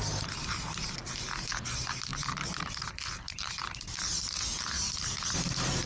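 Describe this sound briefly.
Aerosol spray paint cans hissing in short bursts, mixed with crackling and rustling of paper being handled.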